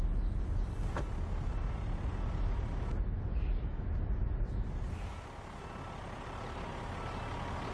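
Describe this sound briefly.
Low, steady rumble of a motor vehicle running, with a couple of faint clicks.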